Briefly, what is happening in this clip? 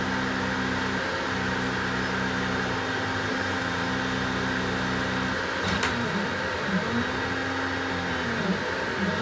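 Stepper motors of a gantry laser engraver whining as they drive the laser head back and forth across the work: a low steady tone that sweeps down and back up each time the head slows and reverses. Under it runs the steady hum of the diode laser module's cooling fan, with a few faint clicks.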